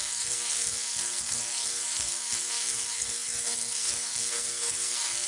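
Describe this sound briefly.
Rotary spark-gap Tesla coil running steadily: a loud, continuous buzzing crackle of sparks arcing between its two stacked toroids and out into the air.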